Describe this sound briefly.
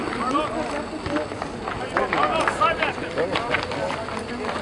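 Indistinct, overlapping shouts and calls from several people, soccer players and onlookers, carrying across an open field, over a steady outdoor background noise.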